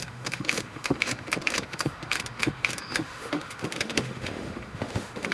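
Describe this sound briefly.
Mini socket ratchet clicking in quick, uneven runs as an 8 mm screw is backed out of a dashboard vacuum actuator, with small metal-on-plastic handling clatter.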